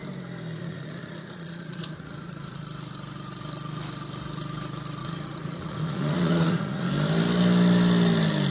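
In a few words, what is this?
car engine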